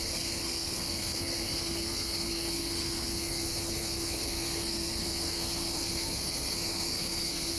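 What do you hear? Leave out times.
A steady, high-pitched insect chorus, such as crickets or cicadas, with a faint steady low hum beneath it.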